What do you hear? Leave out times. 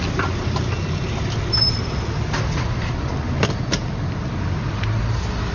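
Steady low rumble of an idling engine, with a few light clicks and taps over it.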